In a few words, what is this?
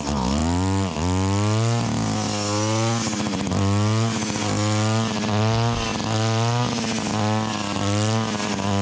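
brush cutter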